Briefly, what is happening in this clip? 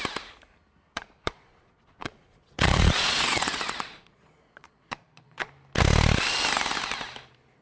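Makita BTW450 18V cordless impact wrench hammering loose the cylinder head bolts of a Ferguson 23C diesel engine.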